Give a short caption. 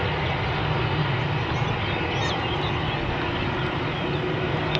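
Airbus A321-200 airliner's jet engines at low taxi power.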